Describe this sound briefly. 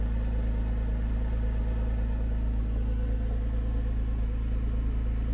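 Cold start of a 2006 Porsche 911 (997) Carrera 4S's 3.8-litre flat-six.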